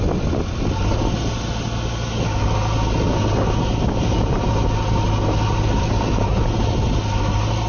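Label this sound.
backhoe loader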